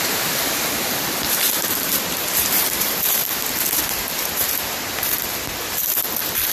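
Footsteps crunching and rustling on dry forest leaf litter, irregular, growing louder and denser near the end.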